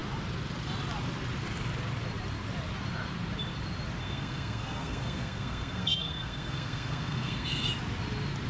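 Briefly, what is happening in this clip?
Busy street traffic, mostly small motorcycles, with a steady engine rumble and several short horn toots.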